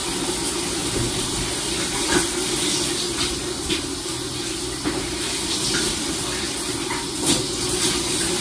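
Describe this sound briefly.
Shower running steadily behind a glass door, a constant rush of water spray.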